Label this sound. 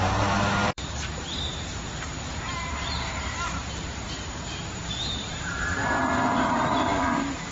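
cow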